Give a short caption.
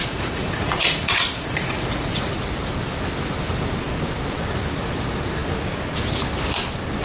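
Planner sticker sheet handled and a sticker peeled off its backing and pressed onto the page.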